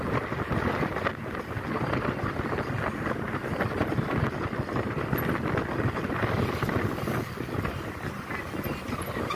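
Steady rushing and rumbling noise of wind buffeting the microphone as the camera moves along the road.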